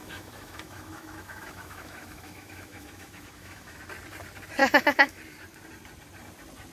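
An animal calls four times in rapid succession about four and a half seconds in, over a steady low hum.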